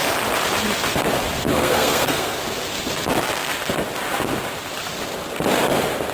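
A ground firework fountain hissing as it sprays sparks, thinning out near the end. Sharp firecracker bangs go off about eight times over it, the loudest a second or two in.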